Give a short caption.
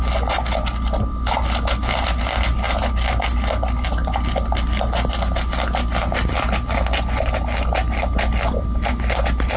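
Jindo-mix dog eating wet food from a stainless steel bowl: rapid wet chewing and smacking with a few short pauses, over a faint steady hum.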